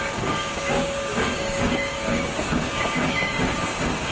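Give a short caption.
Steam locomotive's cylinder cocks venting with a steady loud hiss as it starts off.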